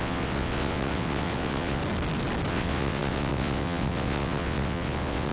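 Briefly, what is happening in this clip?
Motorboat running across open water, its engine a low drone under a loud, even rush of wind buffeting the phone's microphone.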